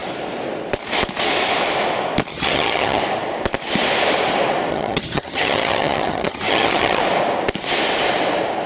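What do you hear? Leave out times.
World Class Fireworks 'True Art' 500-gram consumer fireworks cake firing a continuous barrage.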